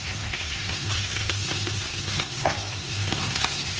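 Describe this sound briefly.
Oil sizzling in an aluminium wok as fish pieces and chopped aromatics are stir-fried, with a metal spatula scraping and clicking against the pan.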